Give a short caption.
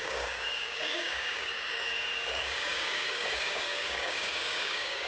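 Electric hand mixer running steadily, its beaters whipping a pot of mashed potatoes.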